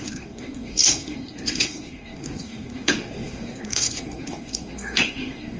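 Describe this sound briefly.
Shells of boiled eggs being cracked and peeled over a steel pot of water: scattered sharp clicks and crackles.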